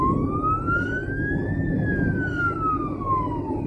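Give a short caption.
Ambulance siren on a slow wail.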